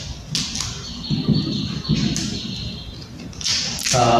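Marker pen scratching and squeaking on a whiteboard as a word is written, with a few sharp taps of the pen tip. There is a thin high squeak held for about two seconds, and a short louder pitched sound near the end.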